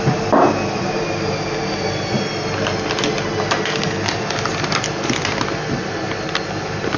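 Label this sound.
kitchen utensils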